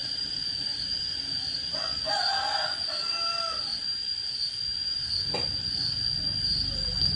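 A rooster crows once, about one and a half seconds in, for around a second and a half, over a steady high-pitched whine. A low rumble builds in the second half, with a few sharp clicks.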